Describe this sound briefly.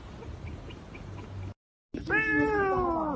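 A cat yowling: two long, drawn-out meows, the first sagging slightly in pitch.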